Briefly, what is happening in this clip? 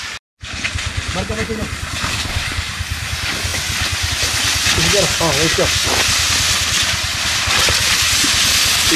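Hose-fed pesticide spray lance hissing as it mists coffee bushes, over a steady, fast low pulsing drone, with a few faint voices.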